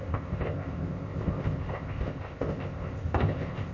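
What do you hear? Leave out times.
Kintetsu 21000-series Urban Liner Plus limited-express train running at speed: a steady rumble of wheels on rail, with the irregular clicks of rail joints.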